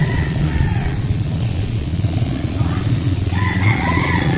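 Rooster crowing: one crow ends just after the start and another begins about three and a half seconds in, over a steady low hum.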